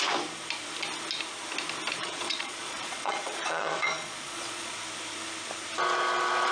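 Clanks and clicks of an aluminium bar being set and clamped in the vise of a Harbor Freight horizontal metal-cutting bandsaw. About five and a half seconds in, the bandsaw's motor starts and runs with a steady hum.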